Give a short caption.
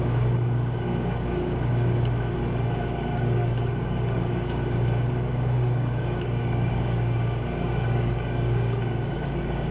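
Scag Cheetah 52 zero-turn mower's engine running steadily under load while mowing grass, with a steady pitch that wavers slightly in strength.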